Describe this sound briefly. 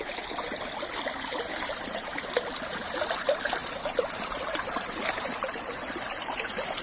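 Small river flowing steadily, its water babbling and trickling over the shallow bed, with many small splashes.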